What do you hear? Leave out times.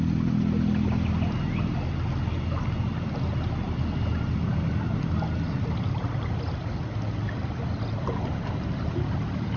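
An engine running steadily at a low pitch.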